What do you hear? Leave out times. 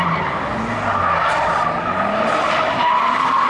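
BMW E36 being drifted: the engine revs rise and fall again and again while the rear tyres squeal and skid.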